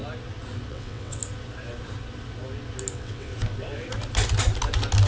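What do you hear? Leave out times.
Typing on a computer keyboard.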